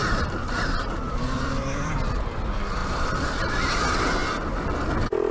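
Alta Redshift MXR electric dirt bike riding off-road: rushing wind and the rattle of chain and suspension, with the electric motor's whine wavering up and down. About five seconds in, the sound cuts suddenly to a steady, lower hum.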